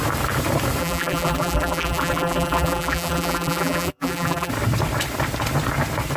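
Pot of spicy oyster stew at a rolling boil: the red broth bubbling, with a steady patter of small pops.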